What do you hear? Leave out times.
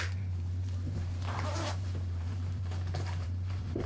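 Small plastic camera gear being handled on a desk.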